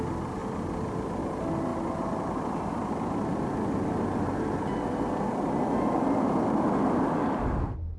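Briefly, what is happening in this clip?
Cars driving on a test track: steady tyre and road noise that grows gradually louder as they approach.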